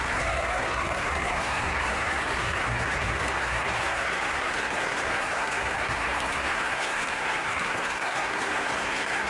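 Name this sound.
audience applause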